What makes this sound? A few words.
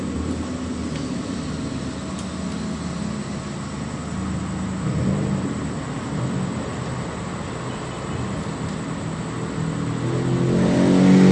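motor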